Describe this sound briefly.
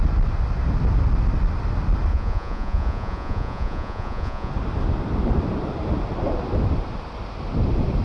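Wind buffeting a GoPro's microphone: a loud, gusting low rumble that rises and falls throughout.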